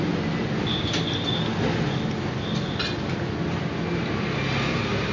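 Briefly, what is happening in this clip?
Steady road traffic noise, with a few brief high tones.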